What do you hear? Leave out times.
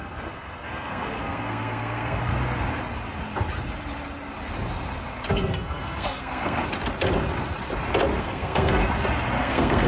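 Front-loading garbage truck with a Curotto-Can cart arm: the diesel engine runs and rises in pitch as the truck pulls forward.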